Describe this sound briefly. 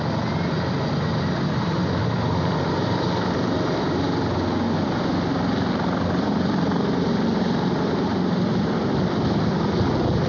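Military transport helicopter's main rotor and turbine engines running loud and steady as it takes off and flies overhead.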